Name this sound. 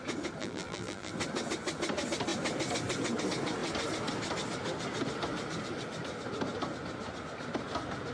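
steam train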